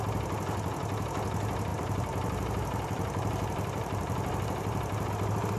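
A 70cc single-cylinder four-stroke motorcycle engine idling at low RPM with a steady, even beat. Its speed starts to climb near the end as the carburetor's idle screw is turned up.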